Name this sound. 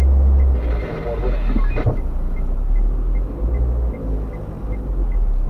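car interior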